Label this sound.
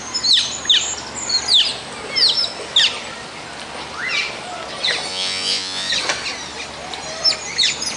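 otter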